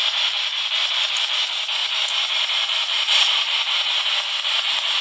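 Spirit box, a radio that scans through stations, giving out a steady hiss of white-noise static.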